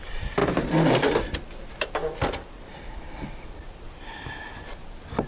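Clatter and knocks of an old Winegard batwing crank-up antenna's base and crank assembly being lifted out of the roof and handled. There is a burst of rattling about a second in and sharp knocks around two seconds in and near the end.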